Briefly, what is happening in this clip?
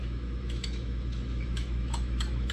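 A metal utensil stirring a thick mayonnaise sauce in a small glass bowl, giving scattered light clinks against the glass.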